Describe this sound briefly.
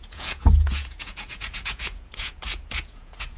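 Hand sanding a wooden sleigh.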